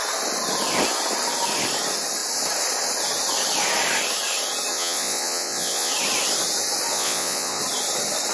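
Dry ice blasting machine spraying a car's floor carpet: a steady, high hiss of compressed air and dry ice pellets from the nozzle.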